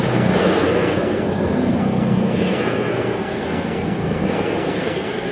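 CrossCountry Voyager diesel multiple unit departing, its carriages passing close by with the underfloor diesel engines giving a loud, steady drone that eases slightly toward the end.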